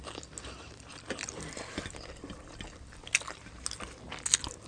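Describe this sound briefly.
Close-miked chewing and biting of fatty pork adobo and rice eaten by hand, with many short mouth clicks and crunches scattered throughout over a faint low room hum.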